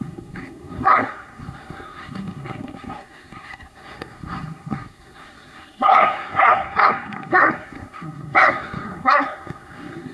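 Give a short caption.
Dog barking in play, short sharp barks coming in bunches with pauses between.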